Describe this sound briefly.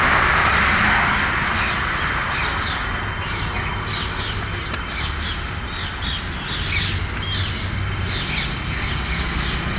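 Small birds chirping again and again in the background, over a steady low rumble.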